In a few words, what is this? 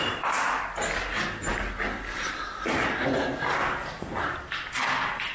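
footsteps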